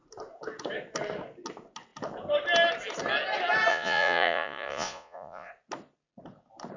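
Indistinct chatter of several people, loudest for a few seconds in the middle, over scattered sharp taps of dance-shoe heels on a wooden floor.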